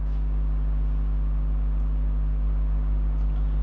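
A steady, loud low hum made of several even tones, with no speech over it. It is the constant background hum of the lecture room's recording.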